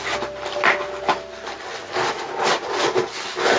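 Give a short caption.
Tissue paper and packaging being handled.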